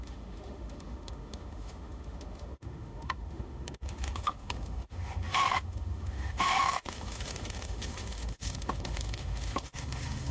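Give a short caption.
Food-preparation sounds in quick cuts.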